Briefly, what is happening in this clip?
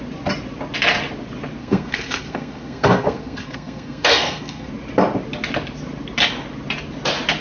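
Iceberg lettuce being pulled apart by hand: crisp rustles and snaps of leaves tearing off the head, coming at irregular intervals with a handful of sharper ones.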